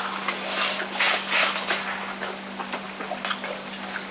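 Close-up eating sounds of people having burgers and fries: soft chewing and handling of food and paper, with a few brief rustles about a second in and a couple of light clicks later. A faint steady low hum runs underneath.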